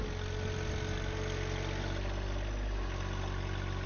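John Deere 1025R compact tractor's three-cylinder diesel running steadily while its loader digs into a dirt berm, with a steady whine above the engine note.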